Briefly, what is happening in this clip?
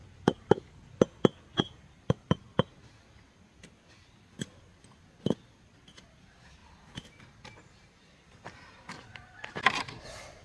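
Repeated hand-tool strikes.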